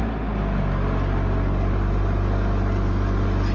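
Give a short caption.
Gas golf cart engine running steadily as the cart drives through snow.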